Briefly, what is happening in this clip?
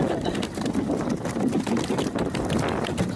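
Irregular knocks and rustling as a fishing net full of freshly caught fish is handled and walked on, on a boat deck, over a low steady rumble.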